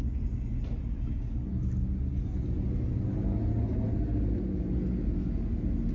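Steady low rumble of car engines running at idle.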